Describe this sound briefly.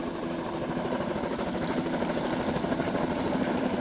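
Small turbine helicopter hovering low overhead.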